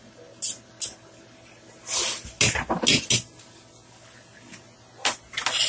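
Sharp clicks and clacks with a few short scraping hisses, from a circuit board and soldering tools being handled while capacitors are desoldered. The clicks come one at a time, about half a dozen, with a faint steady hum underneath.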